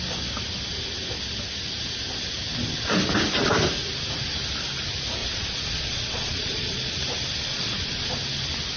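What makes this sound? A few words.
distributor cap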